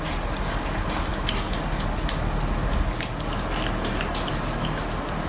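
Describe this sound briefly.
A cat eating a treat from a person's fingers: a run of small, irregular wet clicks and smacks from its mouth.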